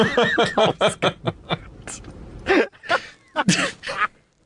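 Hearty laughter: a quick run of 'ha-ha' pulses, about five or six a second, for the first two seconds, then trailing off into scattered breathy chuckles.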